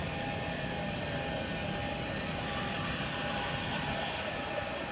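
FM30C automatic-tool-change spindle on a CNC machine running with a steady whine, its high overtones slowly falling in pitch.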